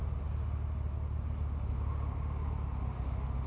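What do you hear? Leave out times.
Built Duramax 6.6-litre V8 turbodiesel running at low speed with a steady, deep rumble while the pickup rolls slowly toward the staging lanes.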